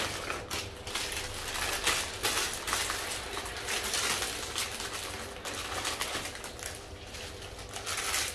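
Packaging being handled and opened: irregular crinkling and rustling with small crackles.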